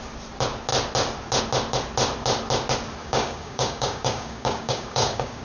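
Chalk writing on a chalkboard: a quick series of sharp taps and short scrapes, about four to five a second, each stroke of the characters striking the board, after a brief pause near the start.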